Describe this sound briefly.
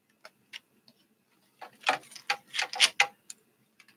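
Handling noise from a microphone on a boom stand and the camera being moved and set in place: irregular clicks, knocks and rubbing.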